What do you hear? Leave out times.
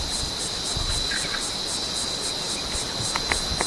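Steady chorus of insects: a continuous high shrill with a fast, even pulse above it. A few brief low thumps break in now and then.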